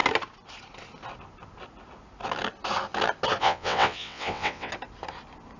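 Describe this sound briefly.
Scissors snipping through red cardstock, in runs of quick cuts separated by short pauses.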